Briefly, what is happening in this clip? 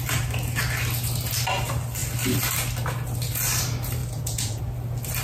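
Dry, papery skin being peeled off a sweet onion by hand: scattered faint crinkles and crackles.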